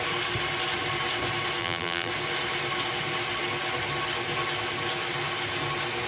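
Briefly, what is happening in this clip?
KitchenAid Artisan stand mixer running steadily, its flat beater creaming cream cheese and butter in the bowl.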